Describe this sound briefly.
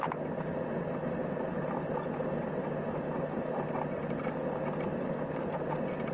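Small screw bar clamp being handled and tightened on a leather belt.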